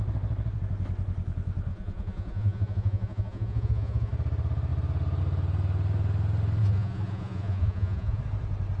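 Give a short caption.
Honda Rebel 500's 471 cc parallel-twin engine running at low road speed, heard from the rider's seat.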